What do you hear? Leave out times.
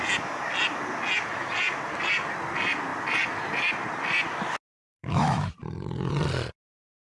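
Animal calls.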